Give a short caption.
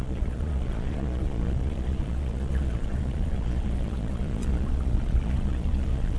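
Airbus A380's four jet engines heard from the ground as the airliner climbs out: a steady, low rumble.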